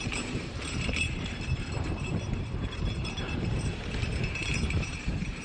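Mountain bike riding fast down a dry, loose dirt trail: a steady, uneven low rumble of tyres on dust and wind on the GoPro, with light clinks and rattles from the bike.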